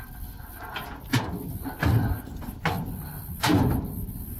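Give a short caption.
A series of about six sharp knocks or thuds at irregular intervals.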